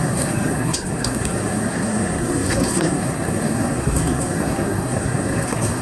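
A few light clicks and taps of cardboard pieces being handled and set against a small cardboard chassis, the sharpest tap about three seconds in, over a steady background noise.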